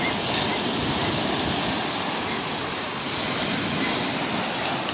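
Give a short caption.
Storm surf on the Black Sea breaking and washing up a pebble beach.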